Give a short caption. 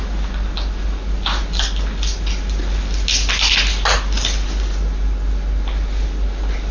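Disposable plastic gowns, aprons and gloves being put on.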